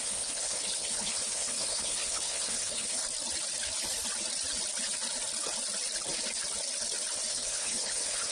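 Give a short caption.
Steady hiss of water splashing and pattering onto the surface of a koi pond, with a few faint clicks.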